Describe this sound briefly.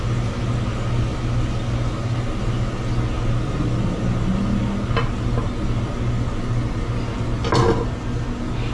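Chef's knife scraping and tapping on a wooden cutting board as minced garlic is gathered up and moved into a small metal bowl.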